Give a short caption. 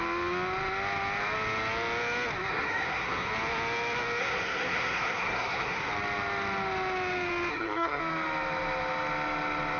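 Middleweight superbike engine at high revs, heard from a camera on the bike.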